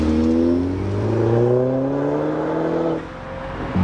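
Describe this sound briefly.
Several performance cars accelerating hard away one after another, their engines revving up through the gears in repeated rising sweeps with breaks at the shifts.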